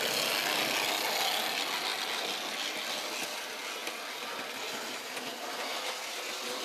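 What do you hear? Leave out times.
HO-scale model train running around a track loop: a steady rattling rumble of its wheels on the rails and its small electric motor, growing louder as it comes close and easing as it moves away, several times over.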